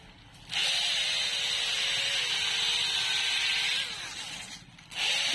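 Wooden dowel spun by a power drill while sandpaper is held around it by hand: a steady rasping hiss over the drill's whine, starting about a second in. The sound drops away around four seconds in, then the motor spins back up with a rising whine and the sanding hiss returns.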